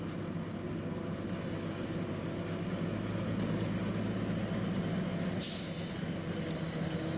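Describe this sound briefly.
John Deere 9600i self-propelled forage harvester chopping corn, its engine and cutterhead running steadily under load, mixed with the engine of the semi-truck driving alongside to take the chopped silage.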